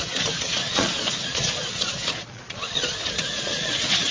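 FTX Hi-Rock 1/10-scale RC crawler's electric motor and gear drivetrain whining as it crawls over beach pebbles, with stones clicking and knocking under the tyres. The whine wavers up and down with the throttle and dips briefly about two and a half seconds in.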